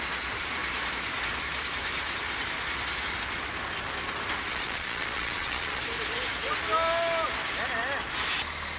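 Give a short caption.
Diesel railcars at a station.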